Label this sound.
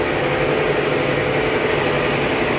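car engine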